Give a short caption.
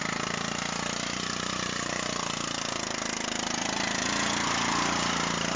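Riding lawn mower engine running hard, its pitch rising and falling as it speeds up and eases off.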